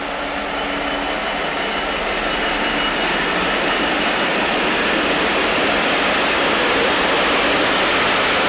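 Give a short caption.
A diesel freight locomotive passing with its engine drone, giving way to the continuous rumble and clatter of a long train of loaded covered hopper wagons rolling by on the rails.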